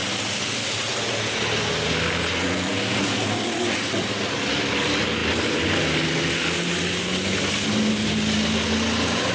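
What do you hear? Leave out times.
Turbo-diesel race truck engines revving up and down as the trucks take a corner one after another and pass by, with the pitch repeatedly rising and falling.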